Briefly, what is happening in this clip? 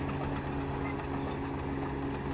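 Diesel engines of a Komatsu PC450 hydraulic excavator and a Cat bulldozer running under load while they dig and push earth.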